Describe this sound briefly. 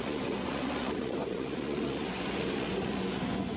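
A 2005 Atlas Copco ROC F9CR crawler drill rig's Caterpillar C9 diesel engine running as the rig drives on its steel crawler tracks, with faint clicks from the tracks.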